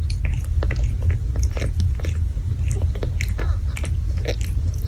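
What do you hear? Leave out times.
Calico mother cat licking her newborn kittens: faint, irregular wet smacking and clicking of her tongue and mouth, over a steady low hum.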